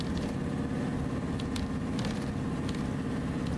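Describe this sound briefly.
Cabin noise inside a moving bus: a steady engine drone and road rumble, with scattered small rattles and clicks.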